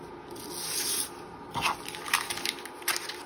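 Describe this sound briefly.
Paper being trimmed and handled: small scattered snips, taps and rustles.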